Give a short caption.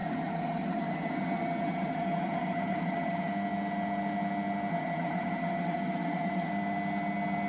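Beko WMP511 washing machine running in its third rinse-and-spin stage, its motor giving a steady, unbroken whine at constant pitch.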